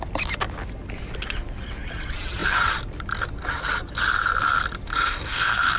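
Penn Battle II spinning reel being cranked against a hooked fish, a mechanical ratcheting whir of gears and drag. It comes in spurts that grow louder and longer in the second half.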